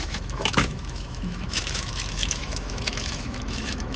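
Crinkling and rustling of a brown paper takeout bag, a run of sharp crackles, the loudest about half a second in, over the steady low hum of a car idling.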